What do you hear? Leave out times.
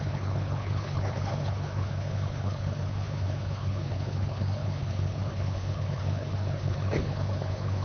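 Car engine idling, heard from inside the car's cabin.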